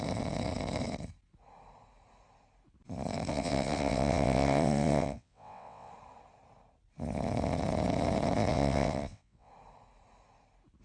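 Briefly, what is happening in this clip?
Black-and-white cat asleep on its back, snoring.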